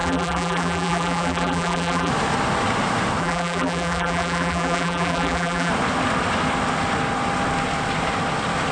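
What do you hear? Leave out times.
John Deere S780 combine running steadily while harvesting corn through a 616C 16-row chopping corn head.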